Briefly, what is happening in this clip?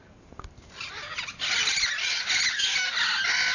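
Parrots squawking and screeching in loud, harsh bouts of calling.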